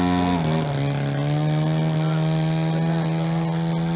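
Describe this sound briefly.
Engine of a full-size radio-controlled Demoiselle replica aircraft running steadily in flight.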